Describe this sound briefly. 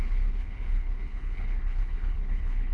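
Steady low engine rumble from a passing container ship and the harbour tug running alongside it, with a high whine that sinks slowly in pitch.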